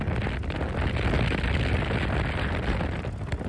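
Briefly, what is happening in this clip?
Wind noise buffeting a camera on a motorcycle riding at highway speed, over the steady low rumble of the motorcycle's engine.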